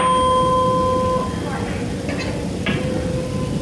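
A higher-pitched tuning fork struck right at the start, ringing one steady pure note that fades and lingers faintly to the end. A faint click or two near the middle.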